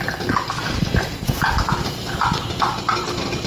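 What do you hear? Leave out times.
Pot of eggs on the boil, giving irregular light clicks and ticks with some bubbling. The pot's whistle does not sound.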